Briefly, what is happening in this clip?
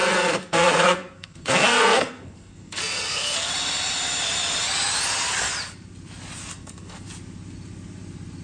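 DeWalt DCD709 cordless hammer drill in hammer-drill mode, boring into pine 2x4s with a wood auger bit. The motor runs under load with its pitch sagging, stops, and fires in two short bursts.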